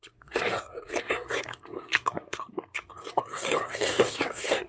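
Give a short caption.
Close-miked chewing and crunching as a person eats pig nose and rice by hand.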